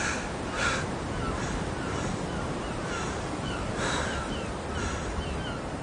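Wild birds calling: a few short harsh calls, about a third of a second in, about a second in and again about four seconds in, over a run of many brief high chirps.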